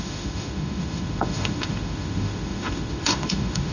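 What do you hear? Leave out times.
Rope-handling sounds as a thin heaving line is worked into a clove hitch around a braided mooring line: a handful of sharp, separate clicks and taps over a low steady background.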